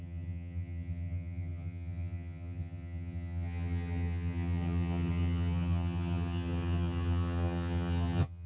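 A motor vehicle engine running nearby, a steady low drone that grows louder about halfway through and then cuts off suddenly near the end.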